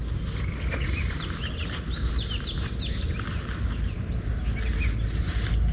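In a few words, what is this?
birds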